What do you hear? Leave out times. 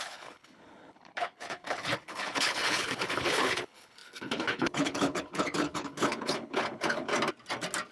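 Sheet-steel camp wood stove being slid out of its canvas carry bag and unfolded: irregular clattering and clinking of metal panels.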